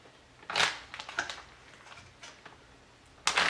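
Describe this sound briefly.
Marinated chicken drumsticks handled by a gloved hand and dropped into a zip-top plastic bag.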